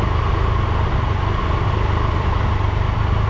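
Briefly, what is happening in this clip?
Triumph Tiger 1200's three-cylinder engine running steadily at low town speed, heard from the rider's seat as a steady low rumble.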